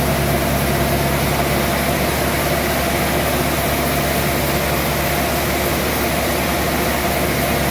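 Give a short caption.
Large band sawmill running steadily with an even machine hum, not cutting.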